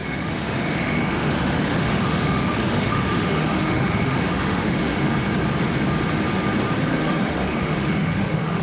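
Loud, steady airfield noise: a deep drone with a constant high whine, typical of jet turbine engines or auxiliary power units running on the apron. A few light knocks near the end.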